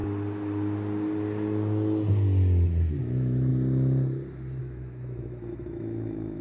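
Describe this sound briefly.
Ford Focus ST250's turbocharged 2.0-litre four-cylinder with a custom exhaust, driving past loudly.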